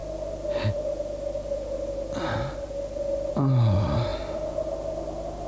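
A low voice gasping and groaning: a short breath about half a second in, then two groans that fall in pitch, the second and loudest about three and a half seconds in. A steady high drone runs underneath.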